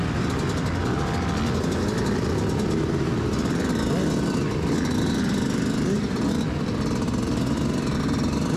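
Many motocross bike engines running together at close range, idling and being blipped, with several overlapping rises and falls in pitch. The nearest is the rider's own Yamaha YZ125 two-stroke.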